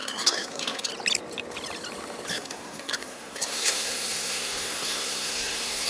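Thin plastic of a deflated bubble ball squeaking and crinkling as it is handled. Then, about three and a half seconds in, an air blower starts with a steady hiss and a faint high whine as it inflates the ball.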